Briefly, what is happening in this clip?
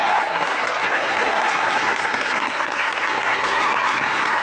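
Audience applauding steadily in a concert hall, with a few voices calling out over the clapping.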